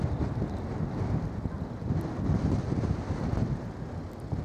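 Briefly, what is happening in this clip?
Wind buffeting the microphone, a fluctuating low rumble throughout, with indistinct voices faintly underneath.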